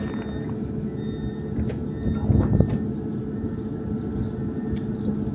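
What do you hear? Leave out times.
Steady low rumble and hum from a tram standing at the platform, with a few crunching footsteps on packed snow now and then.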